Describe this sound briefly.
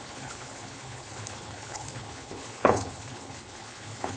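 Cornflour-coated baby corn deep-frying in hot oil: a steady sizzle with a few sharp clicks scattered through it.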